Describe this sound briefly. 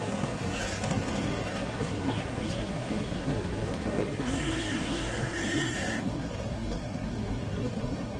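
Steady running noise of a motor vehicle on the move.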